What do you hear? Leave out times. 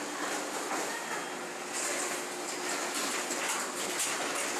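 Machinery of an automatic pad printing line running: a hum that comes and goes under frequent, irregular clacks and knocks.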